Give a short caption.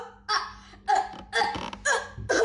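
A boy gagging over and over with a stick pushed into his mouth as a pretend throat swab.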